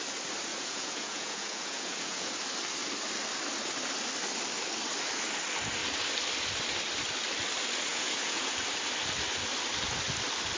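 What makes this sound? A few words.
river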